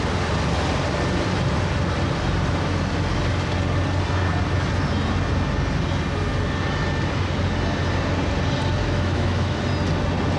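Steady low engine drone with an even rush of noise over it, unchanging throughout.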